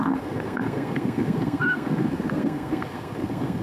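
A few faint, short bird calls and chirps, the loudest a brief arched note about two seconds in, over a low, steady rumble.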